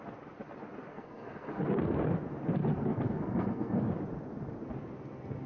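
Thunder: a loud clap about one and a half seconds in, followed by rolling rumbles that die away.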